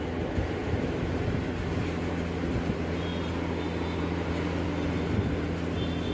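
A steady mechanical hum with an even rushing noise, holding at one level without a break.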